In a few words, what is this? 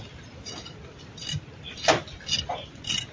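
vegetable peeling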